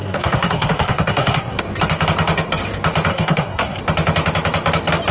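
Two metal spatulas chopping rolled-ice-cream mix on a frozen steel cold plate: rapid clacking of blade on steel, about ten strikes a second, in several runs with short pauses. A steady low hum runs underneath.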